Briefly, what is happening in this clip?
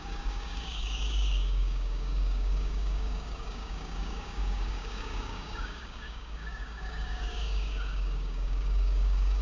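Go-kart engine heard on board, its pitch rising and falling as the kart speeds up and slows through the corners, over a heavy low rumble.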